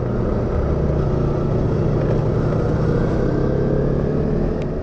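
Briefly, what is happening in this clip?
Yamaha R1 sport bike's inline-four engine running at road speed, heard from the rider's own bike with wind rush.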